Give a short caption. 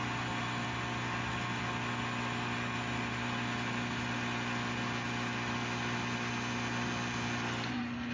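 Handheld electric heat gun blowing hot air, a steady fan whoosh over a motor hum.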